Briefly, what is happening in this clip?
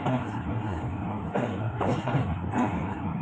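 Pakistan Railways passenger coaches rolling past a station platform.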